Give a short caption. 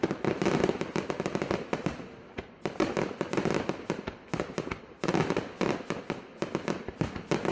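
Aerial fireworks display: rapid volleys of shell bursts and bangs in dense clusters.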